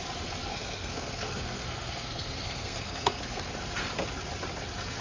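Steady background hum and noise of a shop front, with light clicks of clear plastic food containers being handled and one sharp click about two and a half seconds in.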